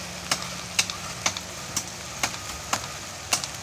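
Steady low hum of the stopped train's diesel engine idling, with a sharp tick about twice a second over it.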